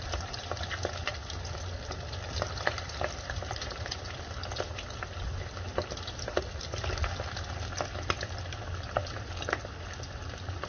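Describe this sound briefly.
Tuna cutlet balls deep-frying in hot oil.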